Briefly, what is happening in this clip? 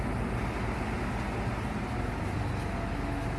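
Diesel engine of a truck-mounted Hiab crane running steadily, driving the crane's hydraulic pump while it handles a load.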